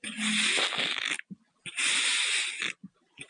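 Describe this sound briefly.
Kinetic sand being cut with a knife.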